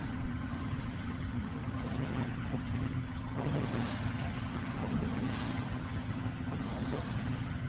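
Boat engine running steadily at trolling speed, a low drone with a constant hum. Water splashes against the hull now and then, and wind buffets the microphone.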